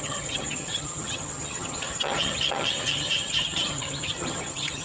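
Crickets chirping steadily in a high, pulsing drone. About two seconds in, two short crunches half a second apart as a knife cuts through basil stems, with fainter ones near the end.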